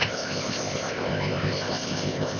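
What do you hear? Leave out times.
Sawmill band saw and its drive running steadily.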